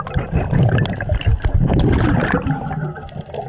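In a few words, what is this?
scuba bubbles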